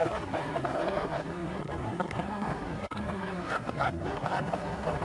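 Car engine heard from inside the cabin, with the revs dropping just at the start and then holding steady through a bend, over wind and road noise. A brief click or dropout comes about three seconds in.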